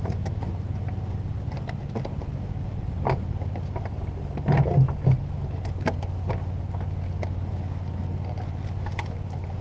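Scattered knocks and clicks as the LS1's plastic intake manifold is shifted by hand on the V8 and catches against parts and wiring, with a cluster of louder knocks about four and a half seconds in, over a steady low hum.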